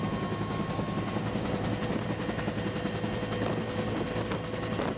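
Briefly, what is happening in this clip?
Bell UH-1 "Huey" helicopter in flight, heard from inside the cabin at the open door: the two-blade main rotor and turboshaft engine running steadily and loudly.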